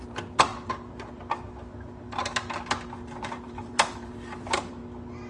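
Irregular sharp clicks and taps of a cucumber and kitchen utensils being handled, several in quick clusters, stopping about four and a half seconds in, over a steady low hum.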